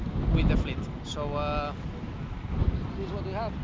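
Strong wind buffeting the microphone on a sailboat's open deck, a heavy low rumble throughout, with a held voiced sound about one and a half seconds in and a brief vocal fragment near the end.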